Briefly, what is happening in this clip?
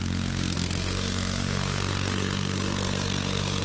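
Small petrol engine of a motorized picnic table running as it drives.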